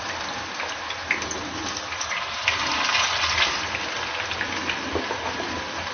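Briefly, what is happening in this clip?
Noodle pakoras frying in hot oil in a pan, a steady crackling sizzle with scattered pops.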